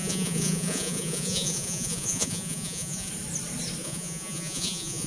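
Steady ambient background noise with a low hum and a few faint, short, high chirps scattered through it. It cuts off abruptly at the end.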